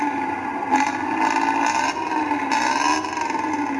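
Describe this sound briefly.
Bus engine and exhaust sound coming thinly through laptop speakers, with no bass.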